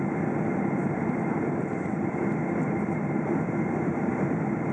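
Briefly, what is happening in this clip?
Steady noise inside the cabin of a Boeing 777-300ER on its approach: its GE90 engines and the air rushing past the fuselage, unchanging throughout, with a few faint steady tones on top.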